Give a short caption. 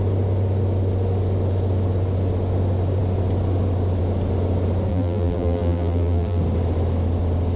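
Single-engine Cessna 210's engine and propeller droning steadily, heard in the cockpit through final approach and landing.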